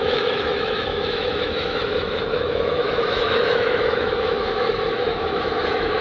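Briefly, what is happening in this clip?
Steady mechanical drone of a large container ship's machinery as the ship passes close by.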